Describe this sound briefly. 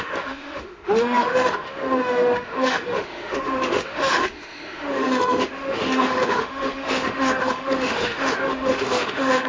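Handheld stick blender running in a stainless steel pot of raw soap batter: a steady motor whine with frequent clicks and knocks of the blender head against the pot, easing off briefly a few times. This is the batter being blended toward trace for hot process soap.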